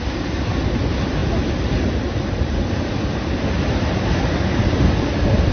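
Sea waves surging and breaking against a rock seawall, mixed with wind buffeting the microphone; the low rumble builds and is loudest near the end.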